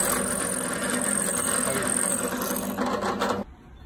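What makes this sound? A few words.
machine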